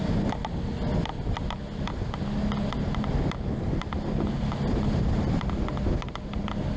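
Evinrude outboard motor running under way as the boat pounds through rough water, with heavy wind buffeting the microphone and frequent sharp ticks and knocks throughout.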